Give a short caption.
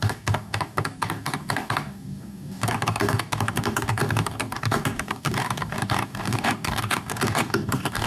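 Typing on a Mikit MK72 mechanical keyboard with TTC Gold Brown Pro tactile switches and ABS keycaps: a fast, steady run of keystroke clacks.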